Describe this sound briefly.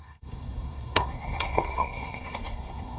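Canoe paddle strokes in still swamp water: soft drips and trickles off the blade over a low steady hum.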